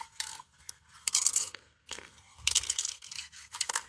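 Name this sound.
spray can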